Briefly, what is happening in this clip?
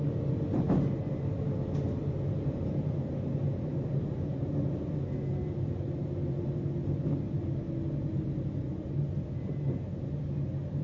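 Interior running sound of a JR Hokkaido 721 series 0 electric multiple unit, the thyristor phase-controlled type: a steady low rumble of wheels and motors.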